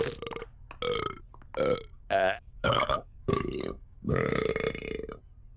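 A string of about nine long, pitched burps belched to a tune, like a sung anthem, with the last one the longest.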